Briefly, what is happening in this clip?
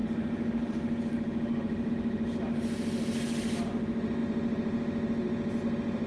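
A steady mechanical hum throughout, with two short hisses of compressed air.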